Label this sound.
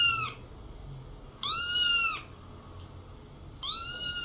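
kitten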